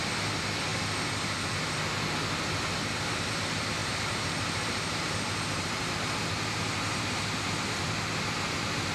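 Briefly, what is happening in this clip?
Cessna light aircraft's piston engine and propeller droning steadily, heard from inside the cabin over a constant hiss of airflow, as the plane descends toward the runway.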